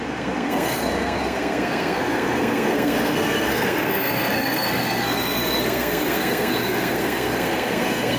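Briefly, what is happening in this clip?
JR Shikoku KiHa 47 diesel railcar pulling in alongside the platform.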